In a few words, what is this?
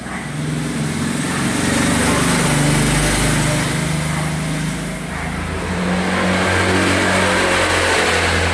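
motor vehicle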